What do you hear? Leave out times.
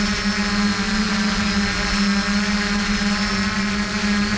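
F450 quadcopter's four motors and propellers buzzing loudly as it lifts off and climbs, heard close up from its onboard camera.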